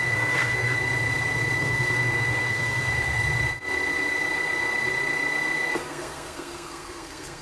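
Metal lathe running with a steady high whine. About five and a half seconds in it is switched off, and the whine falls away as the spindle coasts down and the sound gets quieter.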